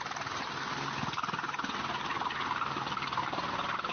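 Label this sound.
helicopter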